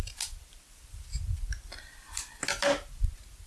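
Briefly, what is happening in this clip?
Hands handling a paper planner sticker against the desk: low bumps and rubbing, with a few sharp crisp clicks of paper.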